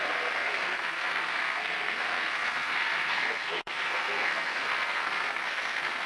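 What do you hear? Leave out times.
Studio audience applauding and laughing, steady throughout.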